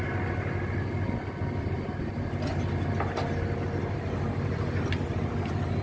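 Steady low drone of heavy marine diesel machinery working during coal unloading by a floating crane's grab buckets, with a few light clanks around the middle.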